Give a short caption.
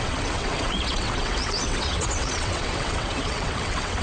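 Wild birds singing and calling, with repeated short chirping trills.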